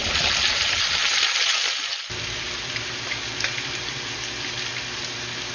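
Scored abalone and sliced garlic sizzling in butter and oil in a frying pan: a loud hiss for about the first two seconds, then steadier sizzling with small crackles over a steady low hum.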